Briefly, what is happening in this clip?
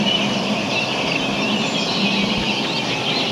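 Dawn chorus: many songbirds singing at once, a faint, dense wash of overlapping high chirps and trills.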